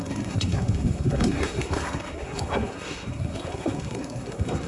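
Wind buffeting the microphone over the low rumble of a fishing boat moving slowly while trolling, with a few light knocks and clicks.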